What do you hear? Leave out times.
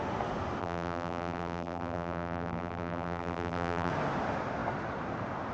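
Street traffic on a downtown road.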